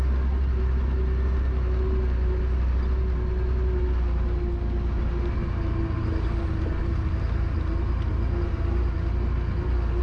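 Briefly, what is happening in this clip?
Chenglong concrete mixer truck driving, heard from inside its cab: a steady deep rumble with a constant hum above it, unchanging throughout.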